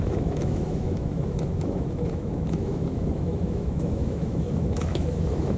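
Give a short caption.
Steady low rumble with faint, irregular clicks, typical of a handheld camera's microphone while it is carried slowly through a room.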